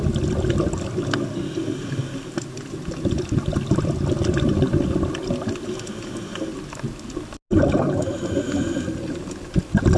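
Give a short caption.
Scuba diver breathing through a regulator, heard underwater.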